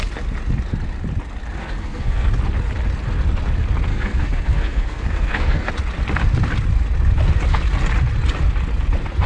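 Wind buffeting the microphone in a steady low rumble as a Schwinn Boundary mountain bike rolls down a dirt singletrack, with scattered clicks and rattles from the bike and tyres over the bumps.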